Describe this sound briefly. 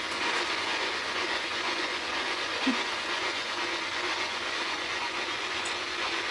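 Radio static: a steady hiss from a radio that is running as a ghost box.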